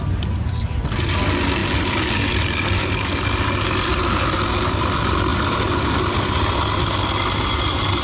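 Electric ice-shaving machine grinding ice: a steady motor-and-grinding noise that starts about a second in, over a constant low hum.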